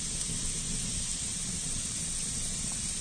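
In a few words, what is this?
wood fire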